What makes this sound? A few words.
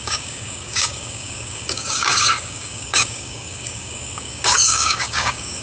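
spoon on pan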